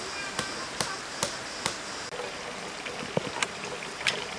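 Running water, with a string of sharp clicks and taps from bamboo canes being handled and lashed together, about every half second at first and then scattered.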